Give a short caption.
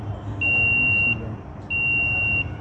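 HDPE pipe fusion machine's control box beeping during its timed fusion cycle.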